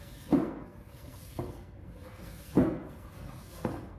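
Feet landing heavily on the floor during side-to-side steps, four thuds about a second apart over a faint steady hum.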